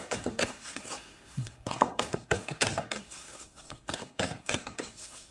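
Tarot cards being shuffled by hand: a quick, irregular run of soft snaps and riffling clicks.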